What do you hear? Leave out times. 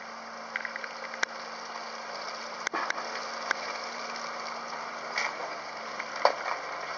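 Wheeled excavator's diesel engine running as the machine drives closer, growing steadily louder.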